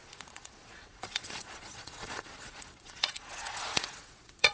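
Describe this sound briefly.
Campfire crackling with small scattered pops.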